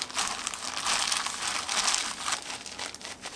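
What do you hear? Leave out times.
Food frying in a pan, sizzling and crackling.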